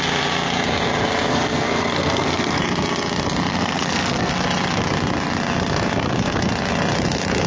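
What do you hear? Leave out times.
Engine and road noise inside a moving car.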